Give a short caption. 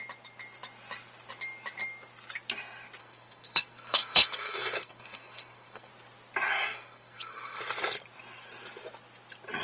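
A metal teaspoon stirring tea in a glass cup, clinking against the glass again and again with a short ringing ping.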